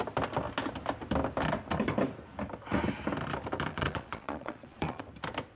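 Fourth-generation Pontiac Trans Am's plastic center console knocking and rattling as it is pushed back and lifted by hand: a quick, uneven run of thunks and taps, the sharpest about four and a half seconds in. The console is still caught and not coming free.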